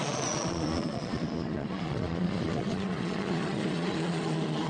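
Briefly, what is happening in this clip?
Jet aircraft flying past overhead during a display.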